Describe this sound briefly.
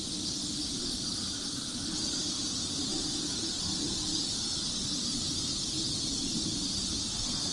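Steady, high-pitched drone of a summer insect chorus, unbroken throughout.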